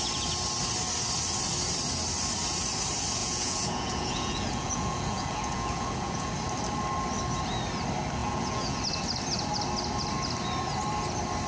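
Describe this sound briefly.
Self-control plane amusement ride running: a steady machine hum with a constant whine.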